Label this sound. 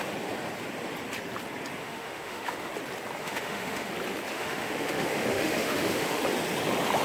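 waves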